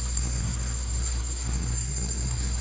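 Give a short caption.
Steady forest ambience of insects.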